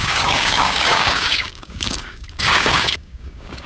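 Water poured from a container onto toy monster trucks, splashing into a muddy puddle for about a second and a half, then two shorter bursts of splashing.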